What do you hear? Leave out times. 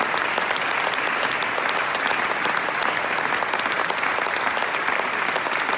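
Audience applauding, dense and steady.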